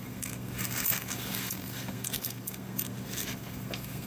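Nickels clicking against one another as a row of coins from a roll is pushed apart with a finger and one coin is picked out. There is one sharper click about a second in, then a few lighter clicks.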